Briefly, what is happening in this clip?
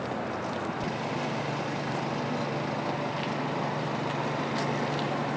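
Steady outdoor background noise, a continuous rushing wash.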